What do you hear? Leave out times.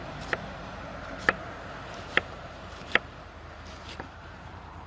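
Chef's knife chopping red cabbage on a cutting board.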